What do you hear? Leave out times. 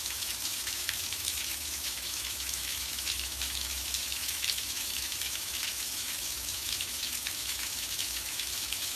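Heavy rain pouring onto standing water and wet pavement: a dense, steady hiss of countless drops splashing.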